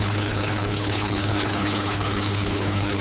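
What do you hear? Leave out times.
Motor and propeller of an Ixir flying-wing model airplane, heard from its onboard camera over steady wind rush.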